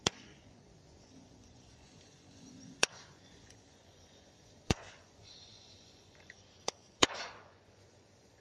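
A series of sharp single cracks, five in all and a second or two apart, from shots or small bangs aimed at an RC car. The loudest comes near the end and is followed by a brief hiss.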